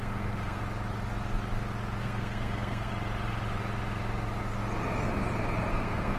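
Outdoor ambience: a steady low hum with faint, high bird chirps and a short rapid bird trill about two seconds in.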